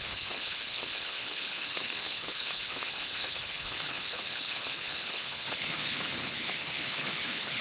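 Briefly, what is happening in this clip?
Steady hiss of steam from a running scale Fowler Super BA steam ploughing engine.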